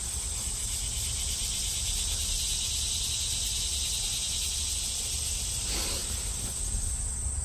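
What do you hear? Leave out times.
Steady high-pitched insect chorus over a low rumble.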